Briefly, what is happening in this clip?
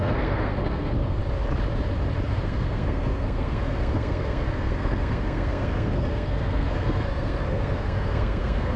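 BMW R1250 GS boxer-twin motorcycle running steadily at road speed, heard through a bike-mounted microphone with heavy wind rush.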